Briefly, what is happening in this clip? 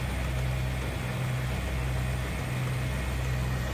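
Fishing boat's inboard diesel engines running steadily, with a slow, even low throb.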